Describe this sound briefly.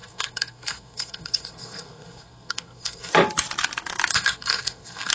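Sharp clicks and light rustling from a Moshow Toys robot figure's spring-assisted shield piece being worked open and shut by hand.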